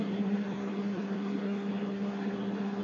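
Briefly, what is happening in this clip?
Steady electrical hum with a fainter higher overtone over a faint hiss, unchanging.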